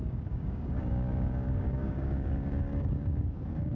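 Bajaj Pulsar RS 200 single-cylinder engine revving hard under full-throttle acceleration through the gears. The engine note breaks about a second in, then climbs steadily, with a short dip near the end, over wind rushing on the microphone.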